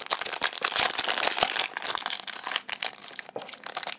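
Foil trading card pack wrapper crinkling and crackling in the hands as it is gripped and pulled open at its sealed seam, a dense run of sharp crackles.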